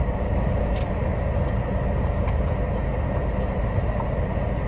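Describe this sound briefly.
Steady low rumble inside a parked car with its engine running, with a few faint light clicks.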